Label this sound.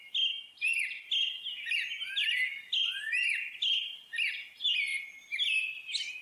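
marker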